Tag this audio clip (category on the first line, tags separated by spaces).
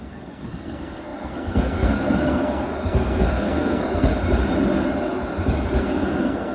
Sound effects > Vehicles
tampere tram